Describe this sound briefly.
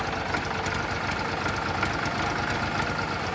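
Fordson Dexta tractor's three-cylinder diesel engine running as the tractor is driven slowly. It is not as smooth as it should be, which the owner thinks may be a sticking injector.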